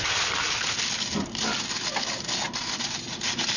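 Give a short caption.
Aluminium foil crinkling and crackling continuously as it is pressed and pinched tight around the outside of a springform pan to seal the edges.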